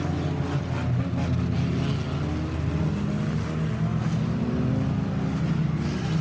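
Several banger racing cars' engines running hard together, revving up and down as they race past, with the pitch rising and falling.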